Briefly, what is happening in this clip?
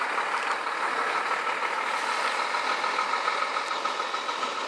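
IVECO 440 PS dump truck's diesel engine idling with a steady, fast clatter, growing gradually fainter.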